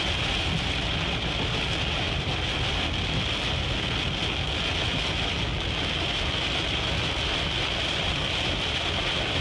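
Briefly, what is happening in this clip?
Heavy rain pelting the windshield of a moving car, heard from inside the cabin as a steady loud hiss over a low rumble.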